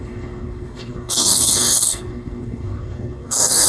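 Aerosol carburetor cleaner sprayed onto a carburetor body in two short hissing bursts, the first about one and a half seconds in and the second near the end.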